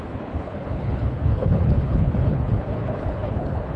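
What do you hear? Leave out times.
Freight train's autorack cars rolling away on the rails.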